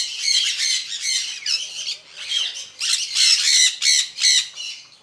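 Newly hatched white domestic goslings peeping: a dense run of short, high-pitched calls that breaks off briefly about four and a half seconds in, then resumes.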